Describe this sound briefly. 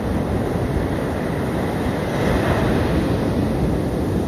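Sea surf washing onto a sandy beach, with wind buffeting the microphone in a steady low rumble.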